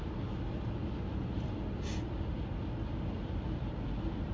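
Steady low rumble of tyre and engine noise inside a car's cabin at highway speed, with a brief hiss about two seconds in.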